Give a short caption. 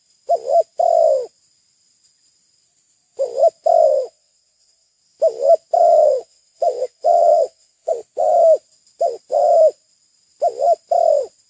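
Spotted dove cooing close to the microphone.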